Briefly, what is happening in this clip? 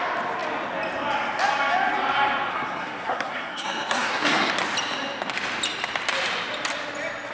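Ball hockey play on a gymnasium floor: repeated sharp clacks of sticks on the ball and the hard floor, with players shouting.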